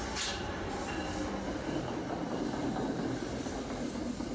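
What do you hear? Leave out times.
NJ Transit ALP-45DP locomotive leading a train of Comet V coaches past the platform. The rumble of the train builds as it draws alongside and is loudest as the coaches pass.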